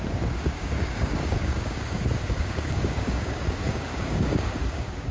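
A tall waterfall rushing loudly as a steady spray of falling water, with gusty wind buffeting the microphone. It cuts off suddenly at the very end.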